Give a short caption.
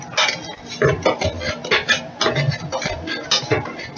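Spoon stirring sugar and molasses in a blender jar, clinking and tapping against the jar in quick irregular strokes.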